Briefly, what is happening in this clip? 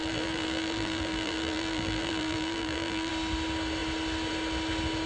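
Electric mixer running steadily at full speed.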